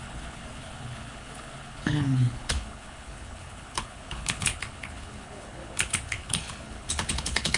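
Computer keyboard being typed on in irregular bursts of keystrokes, ending in a fast run of typing, with a brief hum of voice about two seconds in.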